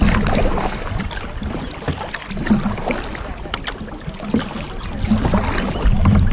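Kayak paddle strokes splashing and dripping in calm water, a few sharp splashes among them. Wind rumbles on the microphone and drops away suddenly near the end.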